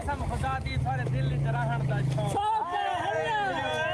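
Men's voices over a steady low rumble that cuts off abruptly about two and a half seconds in.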